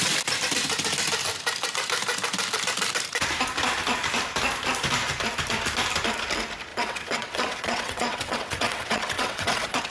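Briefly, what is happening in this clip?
Duck push-walker toy rolled across a hard floor, its flapping plastic feet slapping the floor in a rapid, continuous clatter.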